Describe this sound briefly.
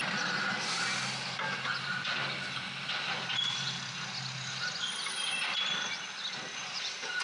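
Small clicks and light metal rattles of a brass drain-valve fitting being threaded by hand onto a water heater's cold-water inlet.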